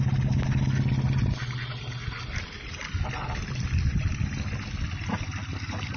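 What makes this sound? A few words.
fountain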